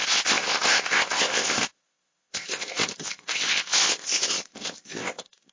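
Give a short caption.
A cardboard Panini Playoff football card hanger box being torn open and the clear plastic wrap ripped and crinkled off the stack of cards inside. It comes as several long stretches of tearing and crinkling, with short breaks between them.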